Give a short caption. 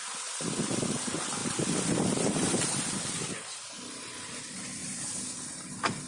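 Car driving on a snowy road, heard from inside.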